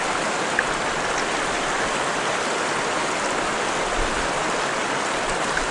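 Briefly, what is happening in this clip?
Steady rushing of flowing stream water, even and unbroken.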